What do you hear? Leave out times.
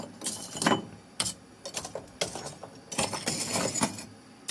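Small live fish thrashing and splashing in a bowl of water.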